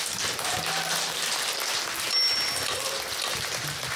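Applause from a small audience: a steady patter of hand claps. A brief thin high tone sounds about two and a half seconds in.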